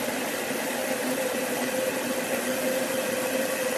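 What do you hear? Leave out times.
Sawmill machinery running with a steady, unchanging hum.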